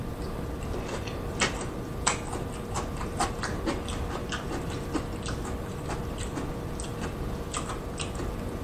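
Close-miked mukbang eating sounds: scattered, irregular small clicks and crackles of mouth and fingers working cooked shrimp and snow crab, over a faint steady hum.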